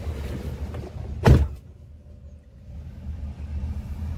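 A single heavy thump about one and a half seconds in, heard inside a Daihatsu Taft's cabin over a low rumble. The rumble drops away for a moment after the thump and then returns.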